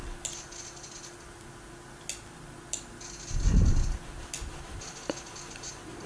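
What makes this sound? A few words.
clicks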